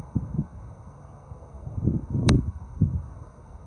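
A golf iron strikes a ball once on a one-handed chip shot: a single sharp click about two and a half seconds in, inside a short stretch of low rumble.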